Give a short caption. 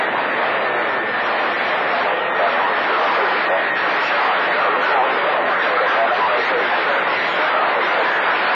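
CB radio receiving long-distance skip on channel 28: unintelligible voices under a constant hiss of static.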